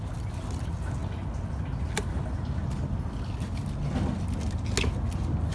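Water trickling and dripping steadily in a hydroponic growing system. Three sharp clicks come in the second half.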